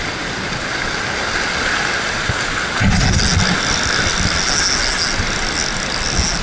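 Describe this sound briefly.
Spinning fishing reel winding in line, with bumps of the rod being handled.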